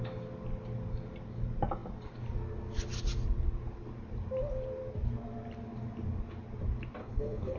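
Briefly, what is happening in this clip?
A person quietly tasting a sip of whiskey: faint mouth and swallowing sounds.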